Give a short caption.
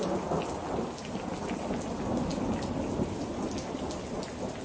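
Steady rain with thunder rolling.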